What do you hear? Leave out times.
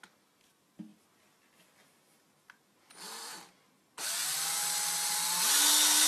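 Electric hand drill with a twist bit starting a pilot hole in stainless steel: after a few faint clicks.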